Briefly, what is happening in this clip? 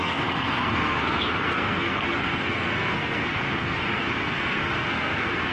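Coach buses driving past close by.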